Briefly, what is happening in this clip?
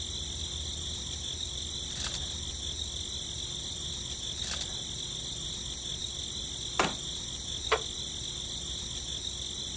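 Steady chorus of insects chirring, like crickets.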